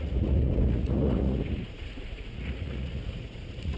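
Wind buffeting a helmet-mounted camera's microphone during a fast mountain-bike descent, mixed with the bike's rumble over the dirt trail. It is loudest for about the first second and a half, then eases.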